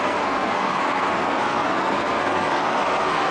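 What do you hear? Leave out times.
Steady noise of road traffic, an even wash of car sound with a faint low hum, with no single vehicle standing out.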